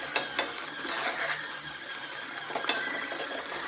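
Ladle stirring a simmering fish curry in a non-stick pan over a steady hiss, clinking sharply against the pan a few times: twice close together about half a second in and once near three seconds.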